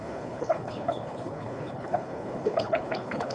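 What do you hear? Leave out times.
Quail and doves pecking birdseed off a concrete patio: scattered sharp taps and clicks.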